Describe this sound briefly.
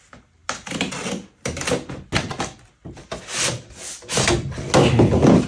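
Cardboard boxes being handled and opened by hand on a wooden floor.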